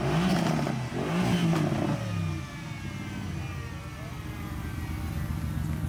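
Mercedes-AMG GT's twin-turbo V8 revved twice, the pitch rising and falling each time, then running at low revs with a pulsing exhaust rumble as the car pulls away slowly.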